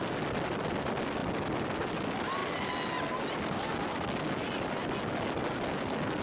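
Steady, loud wind buffeting the microphone over a motorboat running at speed, with the rush of its wake.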